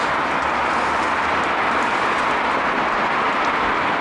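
Steady noise of a Tesla Model S creeping past at walking pace under Smart Summon: tyres rolling on asphalt, with no engine note from the electric drive.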